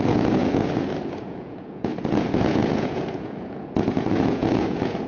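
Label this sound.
fireworks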